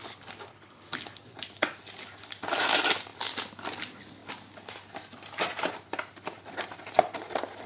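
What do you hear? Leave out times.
Hands handling unboxing packaging: a plastic bag crinkling and cardboard rustling, with scattered small clicks and knocks.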